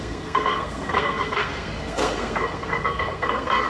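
Weight plates clinking and rattling on a loaded barbell as a squat is performed with it: a string of sharp metallic clinks, each with a brief ring.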